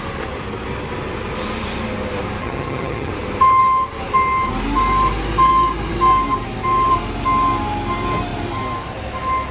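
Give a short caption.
Volvo garbage truck reversing.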